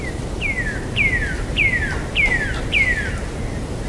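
A bird calling: a series of six clear whistled notes, each sliding down in pitch, about one every 0.6 s.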